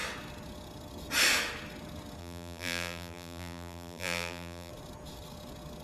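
A man's effortful exhalations, four of them about a second and a half apart, one with each rep of hanging leg raises.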